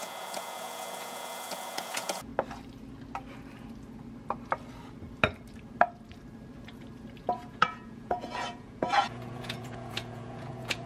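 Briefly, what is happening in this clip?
Curry sauce and tofu noodles sizzling in a frying pan as a wooden spatula stirs them.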